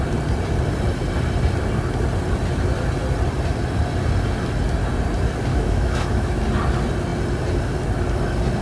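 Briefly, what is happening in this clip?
Loaded or empty coal hopper cars of a freight train rolling past with a steady low rumble.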